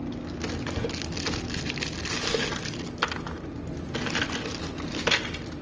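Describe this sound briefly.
Crinkly plastic biscuit wrappers rustling and tearing as packets are opened, with scattered sharp clicks and knocks of biscuits and a chocolate bar being handled into bowls.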